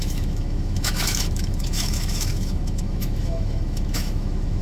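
Car engine idling, a steady low rumble heard inside the cabin, with a few short rustles about a second in and again near three and four seconds.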